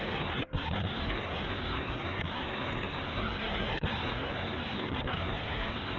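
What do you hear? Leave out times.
Loud, steady static hiss from a low-quality recorder's audio, drowning out everything else, with five very brief dropouts spread through it.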